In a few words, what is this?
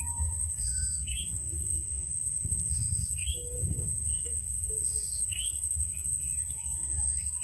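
birds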